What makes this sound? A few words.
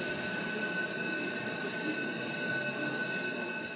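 school bell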